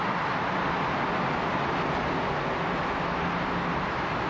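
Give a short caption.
2008 Nissan 350Z Nismo's 3.5-litre V6 being driven hard: over steady road noise.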